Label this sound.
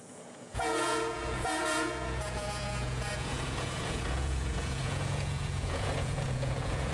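truck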